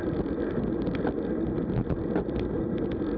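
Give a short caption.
Steady wind rush over the microphone and tyre noise from a road bicycle riding in a group at around 40 km/h, with frequent short clicks and rattles throughout.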